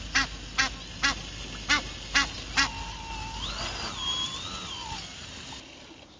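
A duck quacking six times in quick succession, faint. After the quacks comes a wavering whine that rises and falls for about two seconds, over a low rumble.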